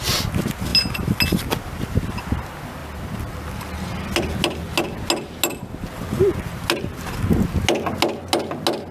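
Hand hammer striking the steel running gear of a steam locomotive, a quick run of sharp metallic blows starting about halfway in, then two more, then a longer run near the end, working loose a tight-fitting part.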